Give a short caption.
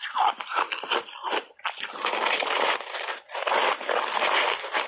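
Crunchy ice chunks dusted with matcha powder being bitten and chewed close to a clip-on microphone: dense, rapid crunching.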